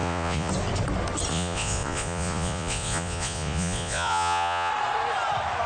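Table tennis doubles rally: a quick run of sharp clicks as the ball strikes the rackets and the table for about three seconds, then shouting and cheering from about four seconds in as the point ends.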